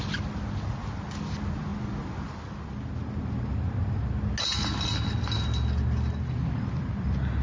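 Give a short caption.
Steady low outdoor background rumble with a few faint clicks.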